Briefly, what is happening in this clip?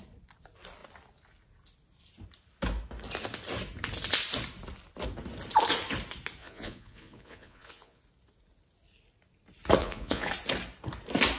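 Glossy slime being squeezed, pressed and stretched by hand, making wet squelches and sticky crackles in irregular runs, with a slime-filled balloon pressed into it at one point.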